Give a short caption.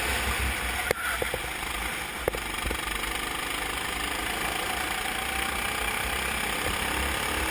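Onboard sound of a go-kart at racing speed: the kart's engine rising and falling in pitch through the corners under a steady rushing noise, with a few brief sharp knocks.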